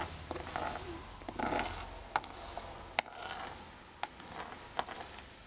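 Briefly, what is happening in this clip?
Handling noise: rustling and scraping.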